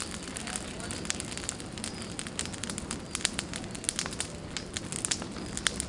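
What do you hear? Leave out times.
Open brushwood fire of dry twigs burning fiercely: a steady rush of flame with frequent sharp crackles and pops throughout.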